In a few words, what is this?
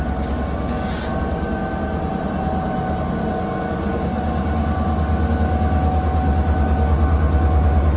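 diesel locomotive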